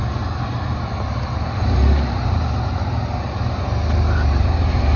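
A vehicle engine running with a low rumble that swells and eases, with wind buffeting the microphone.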